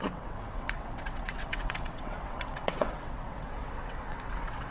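Stranded copper wire leads being pushed into the terminal block of a Tesla Wall Connector's plastic housing by hand: scattered small clicks and ticks, with one sharper click about two and a half seconds in, over a steady low hum.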